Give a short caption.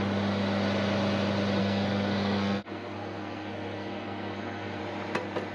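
Metal lathe running, its motor and drive giving a steady hum as the chuck spins.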